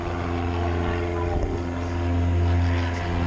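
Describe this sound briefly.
Piston engine of a light aircraft running at a steady idle: an even, low drone that holds its pitch throughout.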